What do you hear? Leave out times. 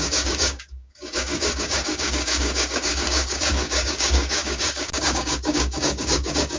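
Raw carrots being grated on the fine side of a stainless steel box grater: a fast, even run of rasping strokes.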